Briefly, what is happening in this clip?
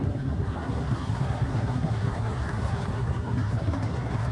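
Water lapping and splashing, over a steady low engine hum from a vessel on the river.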